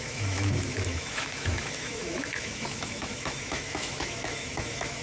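A foil spice packet being tapped to shake tikka masala powder into a bowl: a run of sharp, even clicks, about four a second, starting a couple of seconds in.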